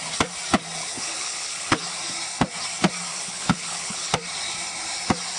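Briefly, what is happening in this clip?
Pulsejet engine being started with compressed air blown into its intake: a loud steady hiss with irregular sharp pops as the fuel fires in the combustion chamber.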